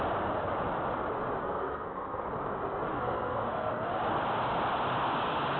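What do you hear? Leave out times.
Wind rushing over a keychain camera mounted on the wing of an Easy Glider Pro radio-controlled glider in flight.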